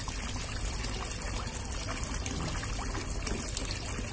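Steady trickling water, an even hiss with no breaks.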